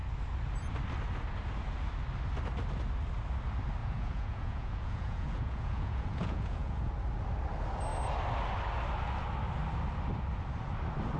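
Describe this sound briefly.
Steady low wind rumble on the microphone of a moving camera, riding along a road.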